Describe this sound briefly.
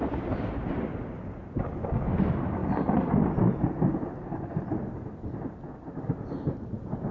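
Thunder rolling.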